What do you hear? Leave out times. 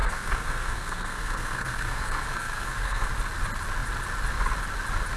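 Car driving slowly on a rough gravel and dirt road, heard from inside the cabin: a steady low rumble of tyres and engine with a constant hiss over it.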